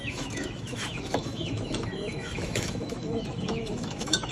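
Mixed backyard bird calls: pigeons cooing and chickens clucking, with many short high chirps throughout and a couple of sharp knocks.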